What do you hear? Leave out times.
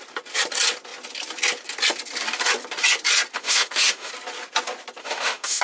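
Peel ply being pulled off the cured epoxy carbon-fibre laminate of a surfboard.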